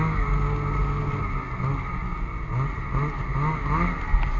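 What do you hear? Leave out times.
Snowmobile engine revving up and down repeatedly while the sled ploughs through deep snow.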